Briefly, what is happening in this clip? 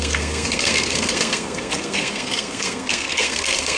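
A BMW saloon driving slowly past close by.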